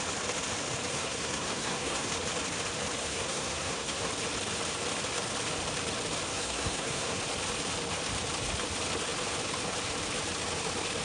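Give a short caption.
Steady rush of a small mountain stream spilling over granite rocks into a pool, an even hiss of falling water.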